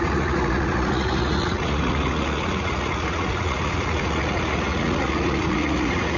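A 4x4's engine running steadily at low revs, with no revving.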